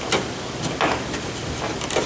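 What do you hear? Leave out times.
Wires and plastic wire nuts being pushed and folded into a shallow ceiling junction box: scattered small clicks and ticks.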